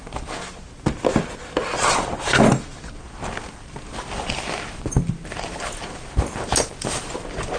Book Put into Old Backpack
Needed the exceptionally specific sound of putting an old book into an old hiking backpack. This is that sound.
The Recording starts with me the backpack off, before placing the book into the backpack and throwing the backpack back over my shoulder.
Backpack Description:
An old-ish (Likely 60's) Hikers backpack with a metal "seat" that folds out. Made out of wool, leather, metal and the inside is plastic (A thick plastic bag that keeps everything dry). All Straps are made of leather and metal that makes a very distinct jangly sound.
Book Description:
This is an 1841 (Handled with great care) edition of "Hegel's Logik" Hardcover with a Leather spine.
backpack, Rustle